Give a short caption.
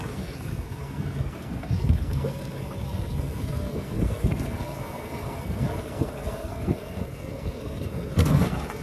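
Water sloshing and trickling over a low steady rumble.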